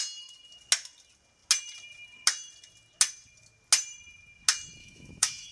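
Machete blade chopping the edge of a slate slab to trim it into shape: nine sharp, evenly spaced strikes, about one every three-quarters of a second, each with a brief ring.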